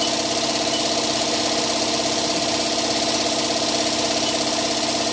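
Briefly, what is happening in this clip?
2009 Haas SL-20T CNC lathe running.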